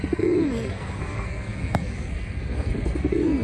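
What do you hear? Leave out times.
Feral pigeons cooing.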